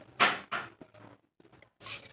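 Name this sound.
pouring water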